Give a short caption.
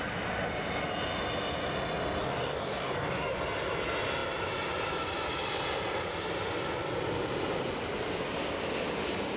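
Jet engines of a Korean Air Boeing 777-200ER on final approach, coming in low overhead: a loud, steady jet noise.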